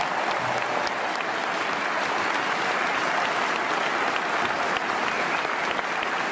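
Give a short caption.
Large arena concert audience applauding steadily.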